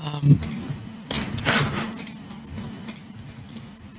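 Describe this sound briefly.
Scattered light clicks of a computer mouse and keyboard keys while shortcuts are used, over a faint steady low hum.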